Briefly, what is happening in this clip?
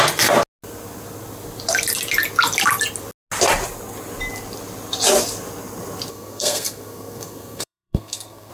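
Kitchen food-prep sounds.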